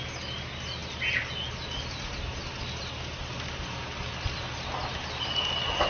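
Birds chirping in short repeated notes over a steady background hiss, with one longer steady whistle near the end, as a rattling rumble begins to build.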